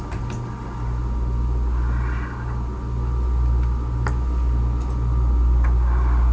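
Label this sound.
marker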